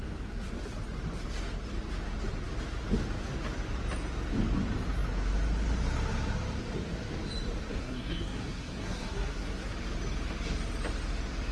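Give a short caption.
Truck engine and road noise heard from inside the cab while it drives along.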